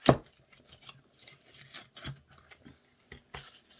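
Small clicks and taps from a lipstick case being handled, with one sharp click just after the start that is the loudest sound. Near the end comes a rustle of packaging as hands go into the box.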